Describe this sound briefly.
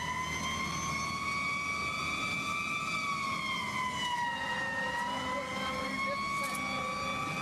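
Fire truck siren wailing, its pitch rising and falling in slow sweeps, heard from inside the cab over the hum of the truck's engine.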